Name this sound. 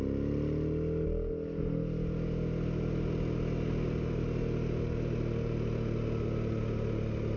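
car engine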